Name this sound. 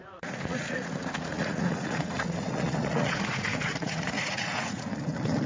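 sled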